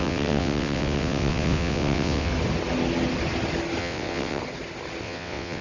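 Steady rumbling, rustling handling noise on the microphone as embroidered fabric is moved and handled close to it.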